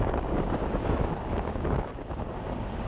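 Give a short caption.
Semi tractor's diesel engine running steadily at low speed as the tractor-trailer is maneuvered, with a few knocks.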